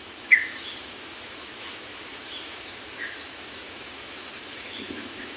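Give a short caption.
Outdoor ambience.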